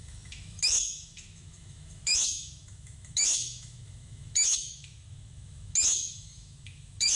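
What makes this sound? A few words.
lovebird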